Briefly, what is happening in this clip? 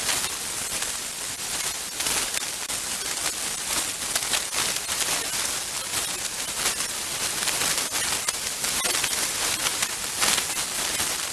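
Hurricane wind and heavy rain on a security camera's microphone: a dense crackling hiss.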